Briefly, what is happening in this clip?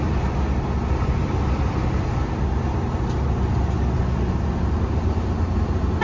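Intercity bus's diesel engine running under way, with steady engine and road drone in the cabin.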